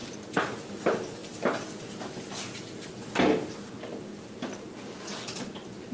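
Footsteps on a tile floor, about two a second at first, then scattered light clicks and one louder knock about three and a half seconds in.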